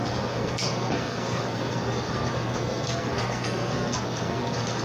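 Small handling and eating noises at a table: a few sharp clicks, the clearest about a second in, and lighter ticks later, over a steady low hum.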